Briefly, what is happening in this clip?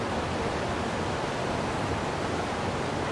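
Steady rumbling roar of an underground MRT station platform, even throughout with no distinct events.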